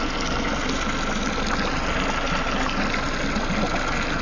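Lake water washing and lapping against a fishing boat's hull, a steady low wash, with a faint steady high whine underneath.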